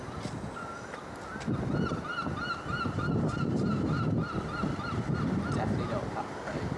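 Low, uneven rumble of a Class 202 'Thumper' DEMU's English Electric diesel engine as the train runs in, loudest in the middle. Over it, from about a second in, a bird calls a fast run of about fifteen repeated notes, roughly three a second.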